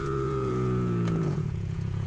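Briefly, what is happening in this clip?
A small dirt bike's engine running under way, its pitch climbing and dropping back several times as the throttle is opened and closed.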